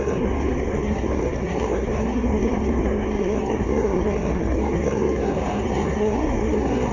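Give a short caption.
Compact orchard tractor's engine running steadily under load as it pulls a star-type under-tree hoe through the soil.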